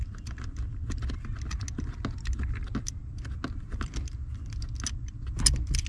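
Irregular light metallic clicks and rattles of small hardware being handled, a wire's terminal, nut and socket being fitted onto a terminal stud, over a low steady rumble, with a louder cluster of clicks near the end.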